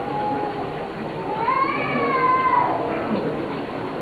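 A faint, drawn-out call that rises and then falls in pitch, lasting about a second, with a shorter, fainter tone just before it.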